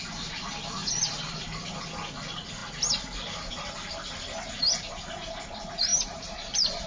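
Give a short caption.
Male crimson sunbird calling.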